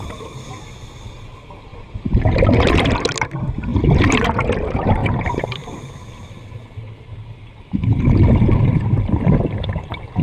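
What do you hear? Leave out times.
A scuba diver breathing through a regulator underwater.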